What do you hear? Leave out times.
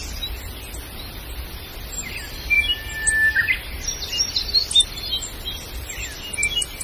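Small birds chirping, with short calls scattered throughout, several falling in pitch, over a low steady rumble.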